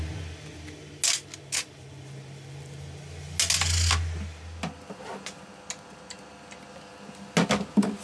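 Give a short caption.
A few sharp clinks of small metal drill parts in metal trays.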